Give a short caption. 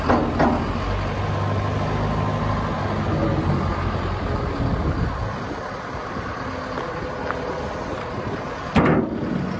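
Diesel engine of a John Deere 310K EP backhoe loader running, growing louder in several stretches as the loader arm raises the bucket and the machine works. A few sharp knocks are heard now and then.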